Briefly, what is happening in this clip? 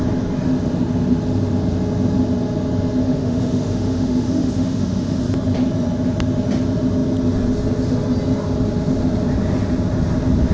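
HTM GTL8 articulated tram running, heard from on board: a steady hum and rumble of the drive and wheels on rail.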